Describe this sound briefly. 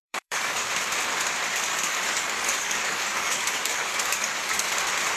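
Steady rain falling, an even hiss.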